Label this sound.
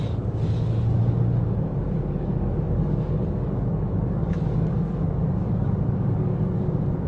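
car interior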